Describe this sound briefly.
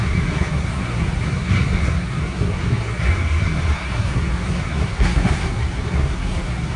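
LM-68M3 tram running along its track, heard from inside the passenger saloon.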